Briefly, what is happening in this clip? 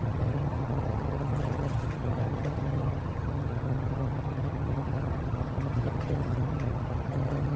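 Volvo B7TL double-decker bus's six-cylinder diesel engine running steadily under way, with rattles from the body.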